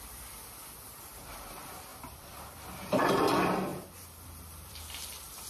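Pressure-washer water spray on a glass tabletop and patio furniture, with a loud rush of spray about three seconds in that lasts about a second, over a steady low hum.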